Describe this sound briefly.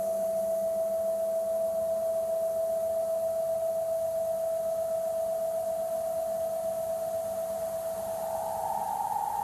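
Krantz 120 cm extractor running on a test run: a steady machine whine over a light hiss.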